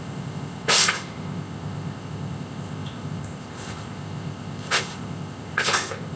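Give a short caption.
Kitchen clatter: a handful of sharp knocks and clinks of dishes and cupboard doors.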